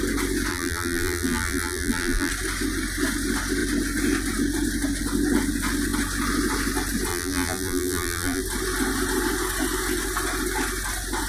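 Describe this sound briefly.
Groundnut thresher running while plants are fed in: a continuous rushing, rattling churn from the threshing drum over a steady low engine drone.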